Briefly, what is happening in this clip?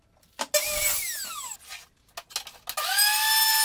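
Power drill run in many short trigger bursts.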